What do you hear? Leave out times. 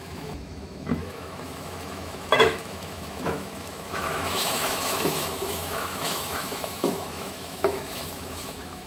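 Cubes of beef spleen sizzling in oil and spice paste in a pot while being stirred with a wooden spatula, which scrapes and knocks against the pot many times.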